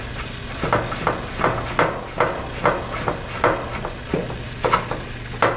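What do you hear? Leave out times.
Service-valve caps on an air conditioner's condensing unit being threaded on and tightened.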